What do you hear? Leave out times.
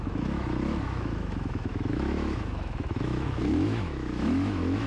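Dirt bike engine running on a trail ride, its pitch rising and falling over and over as the throttle is opened and closed.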